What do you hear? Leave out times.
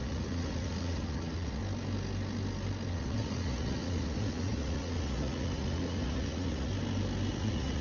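Dual-head laser cutter running as it contour-cuts a print mounted on MDF: a steady machine whir and hiss over a constant low hum, unchanging throughout.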